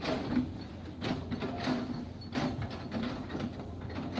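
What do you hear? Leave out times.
Hydraulic excavator running steadily while its bucket repeatedly chops a felled oil palm trunk into chips: an engine hum under a rapid, regular series of knocks.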